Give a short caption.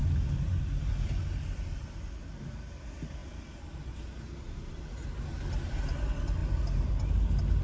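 Low, steady rumble of a road vehicle on the move.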